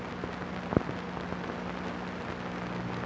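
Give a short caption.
Old film soundtrack noise: a steady hiss over a low hum.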